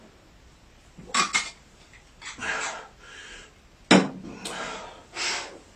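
Water bottle set down on a hard tabletop with a sharp knock about three and a half seconds in, followed by a smaller click. Softer handling and rustling noises come before and after.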